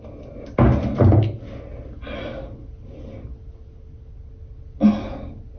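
A person breathing hard and sighing while working on her hair with raised arms, with two loud sudden thumps about half a second in.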